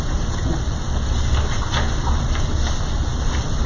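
Steady low rumble of room noise, with a few faint light rustles above it.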